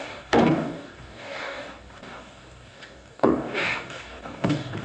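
Fistfight impacts: three sudden thuds, about half a second in, about three and a half seconds in, and near the end.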